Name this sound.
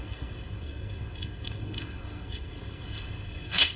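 door lock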